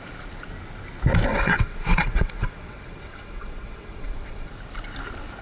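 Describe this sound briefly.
A small outrigger canoe being paddled on calm water: faint water sounds along the hull.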